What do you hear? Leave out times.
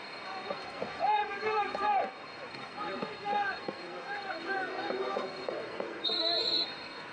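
Players and coaches shouting across an open football pitch.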